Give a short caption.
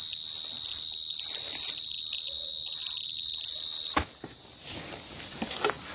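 A dế cơm cricket (Brachytrupes portentosus) singing.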